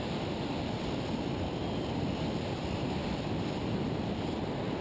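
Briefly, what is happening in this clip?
Loud, steady wind rush on the microphone from the airflow past a tandem hang glider climbing in flight.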